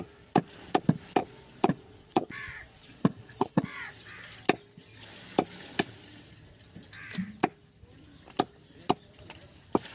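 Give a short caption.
Heavy cleaver chopping goat meat on a wooden stump block: repeated sharp chops at an uneven pace, sometimes in quick runs. Crows caw now and then.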